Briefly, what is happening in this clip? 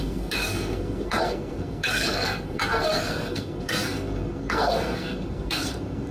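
Metal ladle scraping round a steel wok as thick chili sambal is stirred while it cooks down.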